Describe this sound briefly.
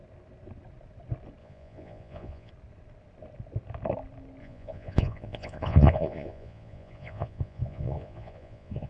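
Underwater sound picked up by a camera in its housing.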